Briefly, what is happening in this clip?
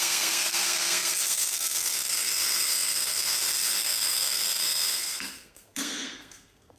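A hand hammer strikes hot steel on an anvil, forging an offset into a tong blank.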